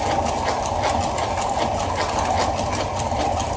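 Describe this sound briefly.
A painting turntable spinning a canvas: a steady rumbling whir with rapid fine ticking from its bearing.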